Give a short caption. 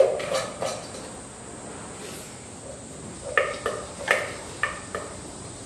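Spoon and chopsticks clinking and scraping against a metal pot and metal bowls while people eat.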